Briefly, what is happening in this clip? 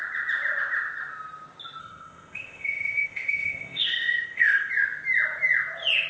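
Domestic canary singing: long rolling trills held near one pitch, broken by quick steep rising and falling sweeps.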